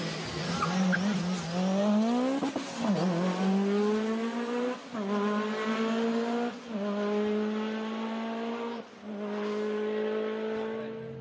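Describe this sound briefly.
A racing car engine revving.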